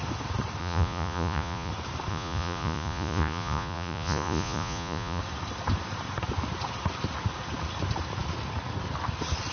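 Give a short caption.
Motorbike riding along a road, filmed on a phone held at the handlebar: engine and road noise with wind buffeting the microphone in irregular low thumps.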